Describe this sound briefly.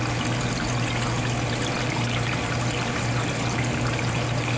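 Water rushing and swirling into the detergent dispenser of a Hitachi BD-NV110AL drum washing machine as it fills, the swirl dissolving powder detergent.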